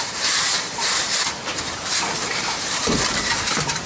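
Oil-bonded foundry sand being rubbed by hand through a riddle screen, a repeated gritty swishing, with a low thump about three seconds in.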